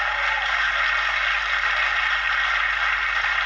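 Steady hiss of television static, the noise of a TV switched between channels.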